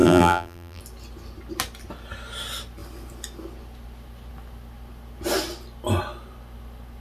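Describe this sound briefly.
A man clears his throat.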